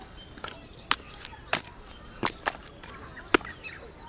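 Axe chopping firewood: about seven sharp, irregularly spaced wooden strikes.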